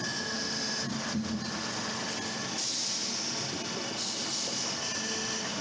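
Log debarker for plywood peeling running steadily, its rollers turning a log and stripping the bark off to round it.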